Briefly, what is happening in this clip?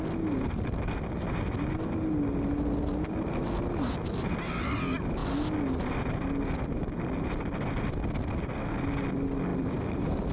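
Jet ski engine running hard at speed, its pitch rising and falling again and again, over a steady rush of wind and water.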